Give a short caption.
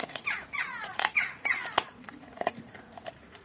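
Rottweiler chewing a raw pork bone.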